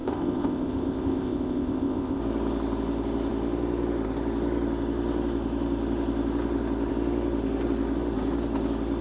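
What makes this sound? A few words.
excavator engine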